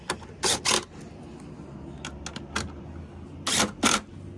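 DeWalt 20V MAX impact driver driving screws in short trigger bursts: two within the first second and two more near the end, with lighter clicks in between.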